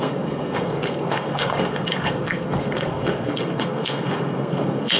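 A person chewing crunchy food close to the microphone, with about two to three crisp crunches a second and a sharper, louder one near the end.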